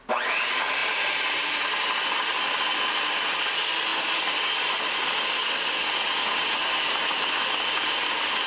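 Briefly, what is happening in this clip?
Black & Decker PowerPro electric hand mixer running at a steady speed, its beaters creaming brown sugar and butter in a glass bowl, with a steady whine.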